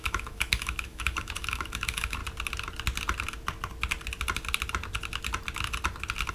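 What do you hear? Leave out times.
Fast touch-typing on a custom mechanical keyboard with Novelkeys Cream linear switches lubed with PTFE powder, blank POM keycaps and a layered POM case.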